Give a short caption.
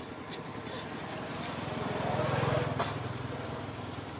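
A motor vehicle passing by.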